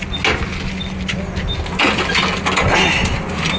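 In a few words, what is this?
hand tools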